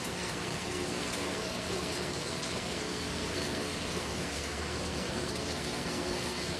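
Rotary pen tattoo machine running steadily as it works ink into skin: a low, even hum under a constant hiss.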